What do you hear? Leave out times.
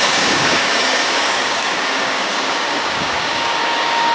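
GWR Intercity Express Train running through the station, the rumble and rush of the train steadily fading.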